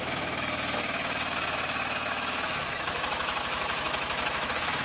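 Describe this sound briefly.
Arctic Cat Prowler 700 XTX utility vehicle's engine idling steadily, close by.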